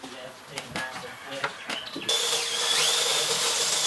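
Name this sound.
power drill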